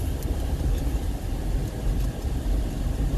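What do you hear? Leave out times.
A car driving slowly on a rough dirt road, heard from inside the cabin: a steady low rumble of engine and tyres on sand and ruts.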